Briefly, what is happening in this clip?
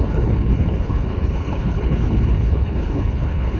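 Loud, steady low rumble of a metro train running on the Haliç metro bridge.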